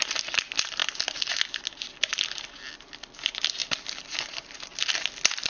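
1992–93 Topps Stadium Club basketball cards being flipped through and slid against one another in the hands: a steady run of crisp clicks and rustling.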